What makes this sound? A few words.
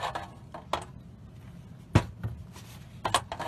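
aerosol spray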